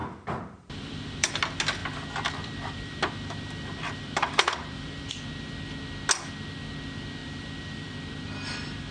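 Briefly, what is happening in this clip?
Workshop machinery running: a steady low hum with scattered clicks and knocks.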